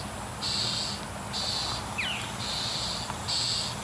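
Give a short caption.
Backyard ambience.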